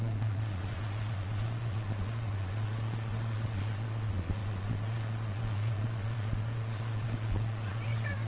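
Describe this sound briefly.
Towing motorboat's engine running steadily at speed, a constant low drone, with wind on the microphone and the churn of the boat's wake.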